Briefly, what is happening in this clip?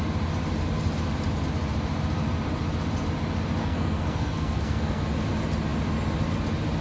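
Scania N94UB Omnicity single-deck bus under way, heard from inside the passenger saloon: a steady low diesel engine and road rumble.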